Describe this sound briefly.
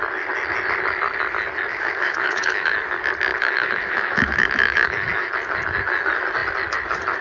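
Frogs calling.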